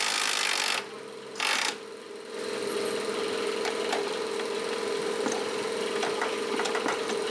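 Pneumatic impact wrench run for about a second on a rear shock absorber / suspension bolt, then a short second burst, as the bolt is loosened. Afterwards there is a steady workshop hum with a few light clicks of hand tools on the bolt.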